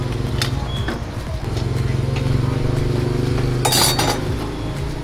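Ceramic bowls and utensils clinking at a hawker stall as a bowl of noodles is put together, with a few light clicks and one loud, ringing clink about three and a half seconds in. A steady low hum runs underneath.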